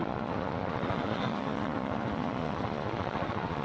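Motorcycle riding at speed: steady wind rush over the microphone with the engine's even hum underneath.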